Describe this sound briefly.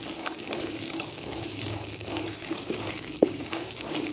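Thick reduced milk in the final stage of becoming khoya bubbling faintly in a karahi while a wooden spatula stirs and scrapes it, with a few light clicks now and then.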